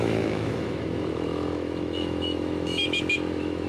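Motorstar Z200X engine running steadily at cruising speed, heard from the rider's seat over wind noise. Two quick runs of short, high-pitched beeps come in the second half.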